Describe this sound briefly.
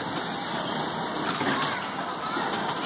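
Steady din of a bumper-car ride in motion: the electric cars running over the floor with riders' voices and shouts mixed in, and a few brief knocks.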